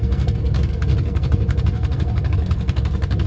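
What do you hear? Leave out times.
Motorboat engine idling steadily: a deep, even rumble with a constant hum.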